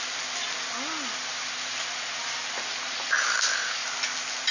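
Food sizzling in a hot pan with a steady, even hiss. A couple of sharp utensil clicks come about three and a half seconds in and near the end.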